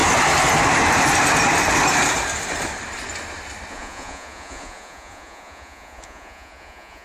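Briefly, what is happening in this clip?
Passenger coaches of a superfast express train running past close by, their wheels clattering on the rails in a loud, steady rush.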